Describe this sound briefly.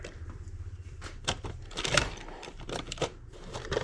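Handling noise of die-cast toy fire trucks: scattered light clicks and rustles as the models are held, turned and moved about in a cardboard box, over a low steady hum.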